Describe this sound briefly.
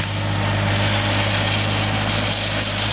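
Compact front-loader tractor's engine running steadily as the tractor drives toward the listener, its hum growing louder throughout.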